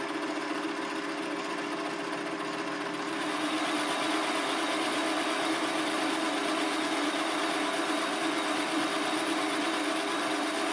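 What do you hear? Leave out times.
Chinese hobby metal lathe running, its spinning chuck giving a steady machine hum.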